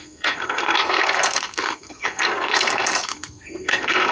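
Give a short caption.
Many marbles rolling down wavy grooves cut into wooden boards, clicking and clattering against the wood and each other.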